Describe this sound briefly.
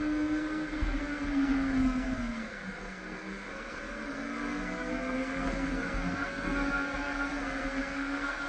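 Go-kart motor running under the driver, its steady pitch rising as the kart speeds up and falling as it slows for corners.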